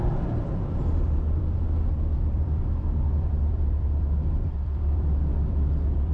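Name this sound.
car engine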